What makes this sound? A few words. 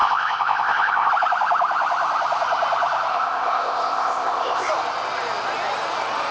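siren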